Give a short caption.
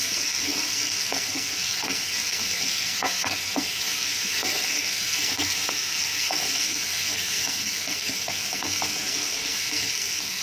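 Onions, tomatoes and garlic sizzling steadily in oil in a non-stick frying pan while a spatula stirs them, with scattered taps and scrapes of the spatula on the pan.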